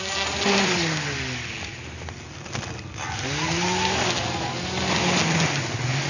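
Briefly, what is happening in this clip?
Homemade push mower's 775 DC motor spinning its cutting blade through tall grass, a whining hum whose pitch keeps wavering up and down, with a few sharp ticks.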